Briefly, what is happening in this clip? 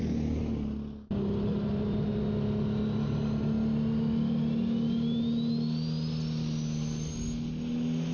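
Diesel super stock pulling tractors running flat out under load as they drag the weight sled.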